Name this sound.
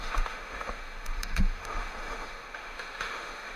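skateboard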